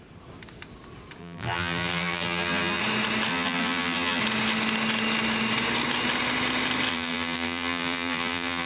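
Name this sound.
electric mixer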